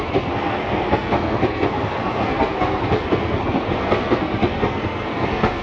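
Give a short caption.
Passenger coaches of an express train passing at speed: a loud, steady rattle of steel wheels clattering over the rail joints.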